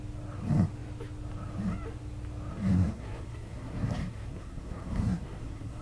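A nursing dog and her newborn puppies: short low grunts about once a second, some with faint squeaks.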